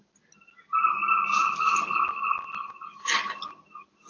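A steady high-pitched tone comes in about a second in and holds for nearly three seconds before stopping. A brief rustle comes near the end.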